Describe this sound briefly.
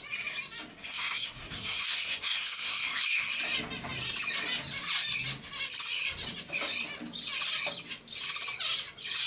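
Budgerigars chattering and chirping continuously, many short high calls overlapping.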